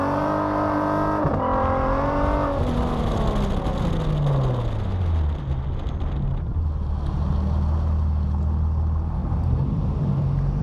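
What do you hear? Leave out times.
Car engine being revved hard, its pitch sweeping up and down again and again.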